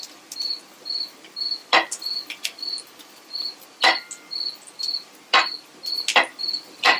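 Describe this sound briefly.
A spatula knocking and scraping against a cast-iron grill pan as sweet potato fries are turned.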